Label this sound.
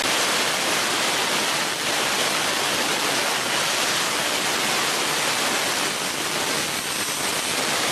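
circular saw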